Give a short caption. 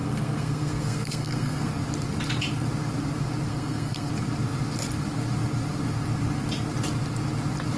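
Chicken pieces frying in a nonstick pan.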